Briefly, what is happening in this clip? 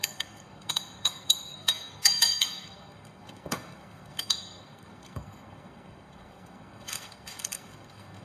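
A spoon tapping against the rim of a bowl.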